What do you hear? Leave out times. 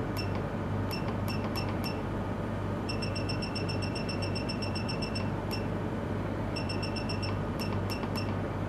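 Key beeps from a Kernel ultraviolet therapy machine's control panel as its treatment timer is set. Short high single beeps come first.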